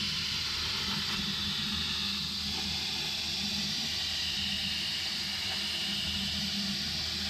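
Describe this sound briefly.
CNC plasma torch cutting 10-gauge sheet steel on a ShopSabre plasma table: a loud, steady hiss of the plasma arc.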